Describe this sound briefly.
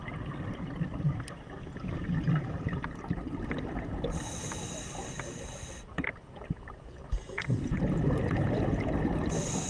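Scuba diver breathing through a regulator underwater.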